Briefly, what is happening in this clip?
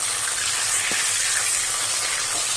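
Pabda fish sizzling steadily as they fry in hot mustard oil in a kadai, with only a few small pops. The cook puts the light spitting down to the mustard oil. A spatula moves and turns the pieces in the pan.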